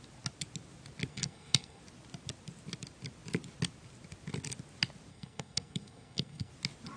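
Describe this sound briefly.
Irregular small clicks and snaps of a plastic loom hook against the pins of a rubber-band loom as rubber bands are grabbed and pulled forward, link by link, in a single chain.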